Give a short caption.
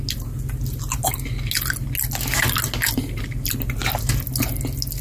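A person chewing a mouthful of barbecue pulled pork close to the microphone, with scattered short mouth clicks, over a steady low hum.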